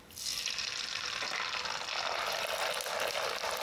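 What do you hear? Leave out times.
A dried sago (sabudana) papad frying in hot oil.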